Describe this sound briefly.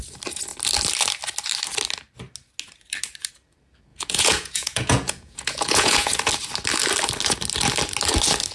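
Glossy foil wrapper of a Footy Stars 2024 trading card pack being torn open and crinkled by hand, in several bursts of tearing and rustling with short pauses between them.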